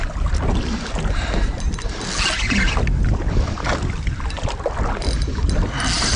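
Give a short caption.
Wind buffeting the microphone with a steady low rumble, over water washing against a small boat's hull, with a few short clicks and two brief louder surges of noise.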